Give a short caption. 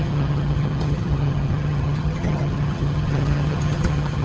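City street ambience.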